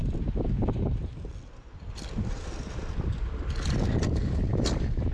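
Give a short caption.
Wind rumbling on the camera's microphone, with irregular footsteps and knocks on the walkway steps beside a roller coaster's lift hill.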